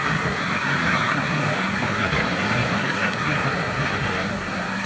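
Royal Enfield single-cylinder motorcycle engine running steadily while riding at an even speed, with wind and road noise.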